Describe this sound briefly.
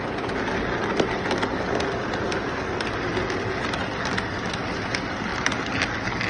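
Model electric train running on its track: a steady rumble of motor and wheels with many small rapid clicks from the wheels on the rails.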